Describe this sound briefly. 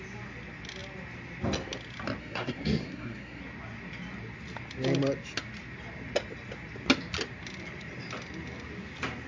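Scattered sharp clicks and clinks of a spoon, sauce cup and dishes at a dining table, over a faint steady hum.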